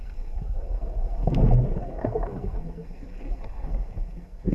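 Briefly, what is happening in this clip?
Muffled underwater sound of a person swimming, picked up by a submerged camera: water rushing and gurgling in irregular surges over a steady low rumble.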